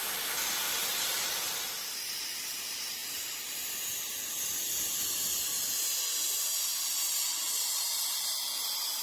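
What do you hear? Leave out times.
Steam hissing loudly and steadily from Beyer-Garratt steam locomotive 6029 as it stands at rest venting steam.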